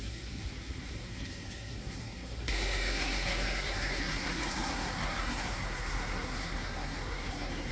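An engine running steadily, with a louder rushing noise that comes in suddenly about two and a half seconds in and holds.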